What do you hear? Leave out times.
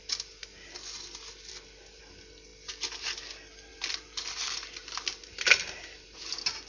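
A metal spatula stirring and scraping dry spices, curry leaves and dried red chillies as they dry-roast without oil in a metal pot: intermittent scrapes, clicks and dry rustling.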